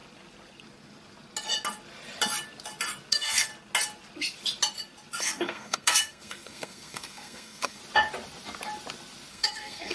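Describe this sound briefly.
Metal spoon scraping and clinking against a metal pan as boiled mushrooms are scooped out.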